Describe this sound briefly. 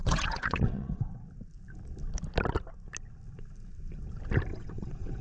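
Underwater camera audio: a steady low rumble of moving water with gurgling bubble surges.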